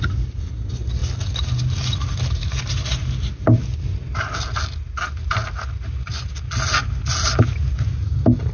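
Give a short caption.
Pieces of Neopearth naphthalene mothball being crushed and ground to powder under the base of a glass cup on a wooden board.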